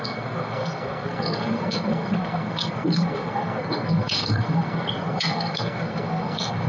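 Fingers squishing and mixing rice with curry on steel plates, with scattered small clicks and taps against the metal, the sharpest about four and five seconds in, and faint chewing.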